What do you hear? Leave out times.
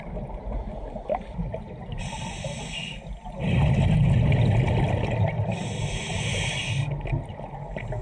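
Scuba diver breathing through a regulator underwater: hissing inhalations.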